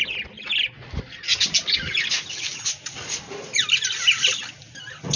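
Budgerigars chirping and chattering in short clusters of warbling calls, with a louder, rapid burst of chatter near the end.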